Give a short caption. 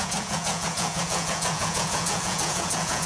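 C12 66 steam tank locomotive starting a train.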